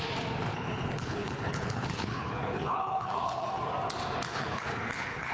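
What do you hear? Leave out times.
Volleyball rally in a sports hall: the ball struck by players' hands and arms in a string of sharp thumps, with echoing voices and footsteps on the court floor.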